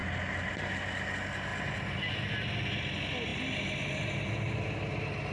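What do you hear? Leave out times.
Aircraft tow truck's engine running steadily as it pulls an F-35A fighter along the apron.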